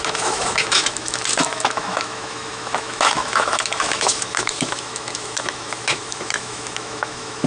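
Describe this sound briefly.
Handling noise: irregular clicks, taps and rustles as plastic action figures and their cloth costumes are moved about by hand, over a faint steady hum.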